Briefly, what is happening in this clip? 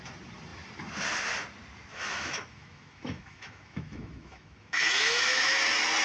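Angle grinder cutting steel rebar.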